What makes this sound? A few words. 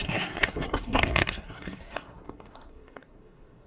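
plastic packaging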